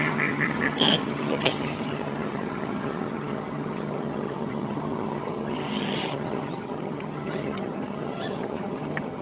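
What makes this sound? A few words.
waterfowl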